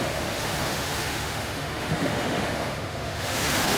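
Small sea waves washing in, a steady wash that swells near the end as a wave comes in.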